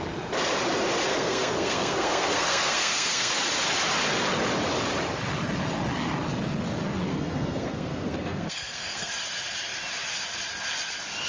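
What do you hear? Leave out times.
F-35C's Pratt & Whitney F135 turbofan.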